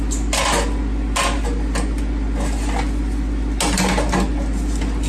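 Light clicks and clinks of espresso gear being handled and set down: a small scale and a shot glass going onto a metal drip tray. About four seconds in comes a quick cluster of clicks. A steady low hum runs underneath.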